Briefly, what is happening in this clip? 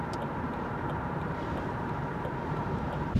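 Steady road and engine noise of a car driving on a highway.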